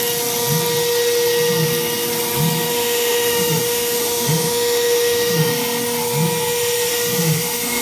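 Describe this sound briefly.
CNC spindle at about 18,000 rpm milling 6061-T6 aluminium with an Onsrud 63-620 end mill: a steady high whine over a hiss.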